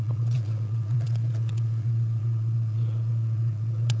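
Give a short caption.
Ceiling fan running with a steady low electrical hum from its motor, with a few faint clicks here and there.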